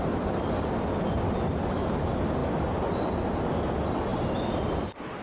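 Steady outdoor ambient noise with strong low rumble, like wind in the open, with a few faint high bird chirps. About four and a half seconds in it cuts suddenly to a quieter, thinner background hiss.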